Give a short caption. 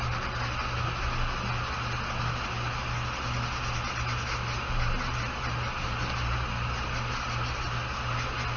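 Felt-tip marker colouring in on paper: faint, rapid back-and-forth scratching strokes, over a steady low hum.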